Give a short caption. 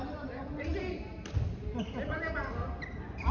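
People talking and calling out in a large sports hall.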